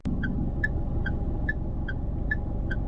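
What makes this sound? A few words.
vehicle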